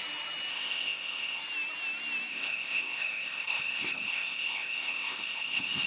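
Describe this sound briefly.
High-pitched whine of a power tool's electric motor.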